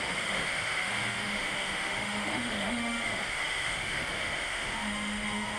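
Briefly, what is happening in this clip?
Jet ski engine running over a steady rush of surf and wind noise.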